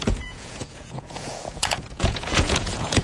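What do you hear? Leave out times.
Handling noise on a phone's microphone: irregular knocks and fabric rustling as a toddler grabs at the phone and a cloth brushes over it.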